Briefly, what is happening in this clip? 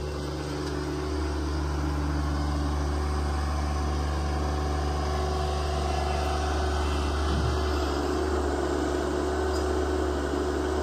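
Small Yanmar compact tractor's diesel engine running steadily while its front-end loader works.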